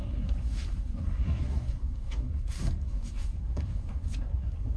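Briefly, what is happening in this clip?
A steady low rumble with a few scattered knocks and clicks.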